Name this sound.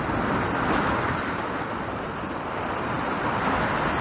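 ocean waves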